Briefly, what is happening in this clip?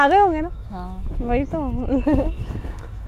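A woman's voice laughing and making short vocal sounds without clear words.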